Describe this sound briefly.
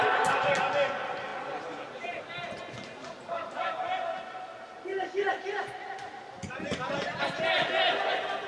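Football players shouting and calling to each other on an indoor pitch, their voices echoing in the large hall, with a few thuds of the ball being kicked.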